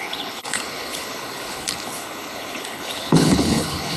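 Steady hiss of moving river water with a single sharp click about a second in, then, near the end, a sudden burst of knocking and rustling as gear and the caught fish are handled against the plastic kayak.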